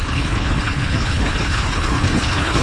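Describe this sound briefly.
Wind buffeting the microphone of a handlebar-mounted action camera on a moving mountain bike, a steady low rumble, mixed with tyres rolling on wet asphalt.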